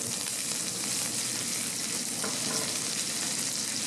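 Chopped garlic and onion sizzling in hot oil and butter in a stainless-steel skillet, stirred with a silicone spatula. A steady hiss with a few sharp ticks as they go into the pan.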